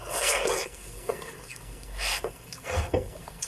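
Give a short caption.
Mouth sounds of chewing and biting into juicy slices of melon.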